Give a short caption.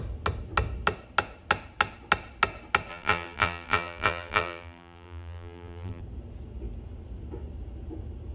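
Small hammer tapping a punch against the steel action of a Crescent Model 60 shotgun.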